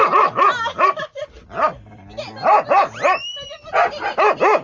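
A dog barking and yipping in a quick run of short, high, excited calls, with a brief pause in the middle.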